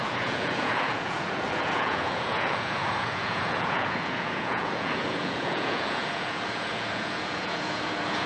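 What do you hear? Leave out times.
Jet engines of a Boeing 737-800 (CFM56 turbofans) running at the airport, a loud, steady noise that swells and eases slightly.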